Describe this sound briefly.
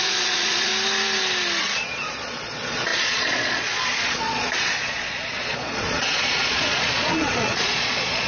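A loud hiss that starts and stops in patches.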